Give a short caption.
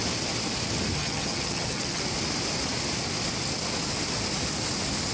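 Steady rushing city-street ambience, a loud even hiss.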